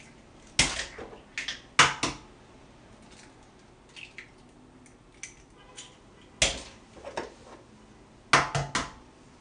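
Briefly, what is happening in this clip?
Eggs cracked one at a time on the rim of a small earthenware bowl: a few sharp taps spread out with quiet between them, the shells breaking and the eggs dropping into the bowl.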